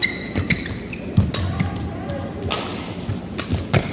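Badminton rally: sharp racket strikes on the shuttlecock every second or so, mixed with shoe squeaks and footfalls on the court mat, including a short high squeak near the start.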